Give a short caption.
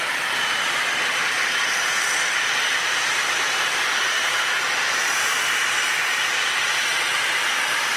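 ATR 72-500 turboprop engines.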